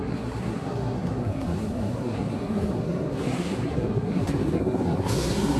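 Low steady rumble of a train on the line, growing slightly louder in the second half, with two short hisses about three and five seconds in.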